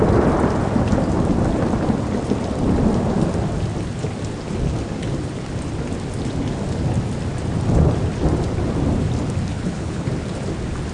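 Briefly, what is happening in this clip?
Steady rain falling, with thunder rolling in several long swells of low rumble.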